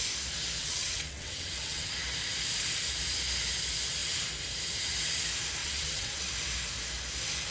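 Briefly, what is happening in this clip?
Gravity-feed airbrush spraying green paint: a continuous hiss of air that swells and eases as the trigger is worked, over a steady low hum.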